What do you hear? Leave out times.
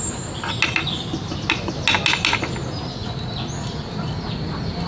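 Small hand-crank spice mill grinding whole spice seeds.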